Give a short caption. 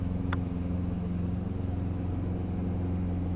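A steady low motor hum, engine-like, runs throughout.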